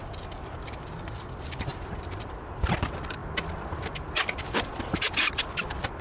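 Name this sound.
power drill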